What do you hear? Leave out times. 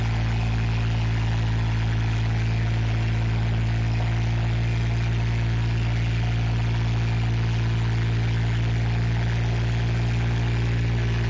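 Swaraj 963 FE tractor's diesel engine running hard under heavy load as it pulls two harrows.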